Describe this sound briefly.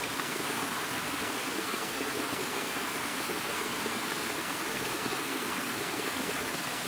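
A small rainforest creek running over rocks, a steady, unbroken rush of water.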